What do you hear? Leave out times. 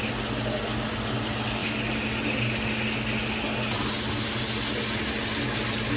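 Food frying in butter in a pan: a steady sizzle over a low hum.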